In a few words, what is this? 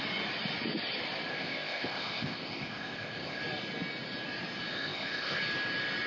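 jet engine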